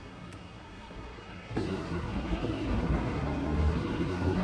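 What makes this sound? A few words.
rumble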